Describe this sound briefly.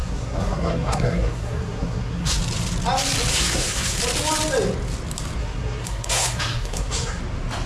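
Indistinct talk over a steady low hum.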